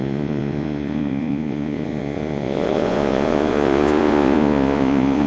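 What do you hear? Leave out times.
Aprilia motorcycle engine heard from onboard.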